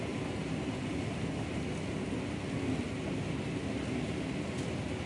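Corn combine harvester running steadily under load, a dense low machine noise as its header takes in standing dry corn stalks.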